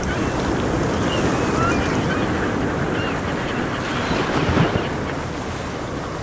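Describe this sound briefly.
Ocean surf.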